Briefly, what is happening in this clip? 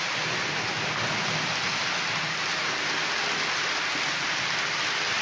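H0 scale model freight train of tank wagons rolling along the layout's track: a steady rushing noise from the wheels on the rails, with a low hum that comes and goes.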